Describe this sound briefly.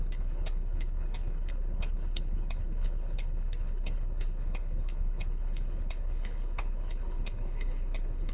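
Volvo FM4 truck's diesel engine running steadily under way, heard from the cab, with a light regular ticking over it and an occasional click.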